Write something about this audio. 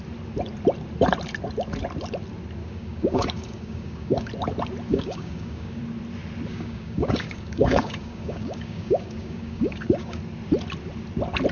Sound effects > Objects / House appliances
water and sewage bubbling
bubbling, sewage, water